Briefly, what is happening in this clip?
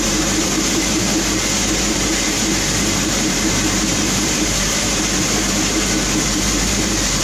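Waste-plastic PP/PE separating machinery running steadily: a continuous, loud machine noise with a low hum and a high hiss, unchanging throughout.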